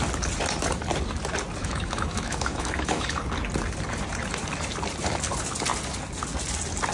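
Several puppies eating together from a tray of dry kibble and meat chunks: faint, irregular crunching and wet chewing and smacking.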